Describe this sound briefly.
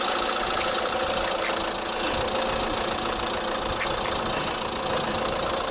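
Motorhome engine idling steadily, slowly growing a little quieter.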